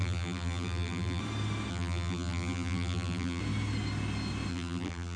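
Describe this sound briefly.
XCMG motor grader's diesel engine running steadily under load with a deep drone.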